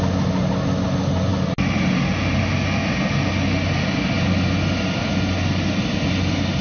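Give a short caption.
Kubota DC-70 combine harvester's diesel engine running steadily with a low, evenly pulsing hum.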